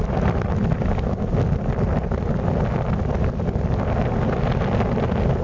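Airflow rushing over the microphone of a camera carried in flight under a paraglider: a loud, steady, deep rumble of wind noise with no engine.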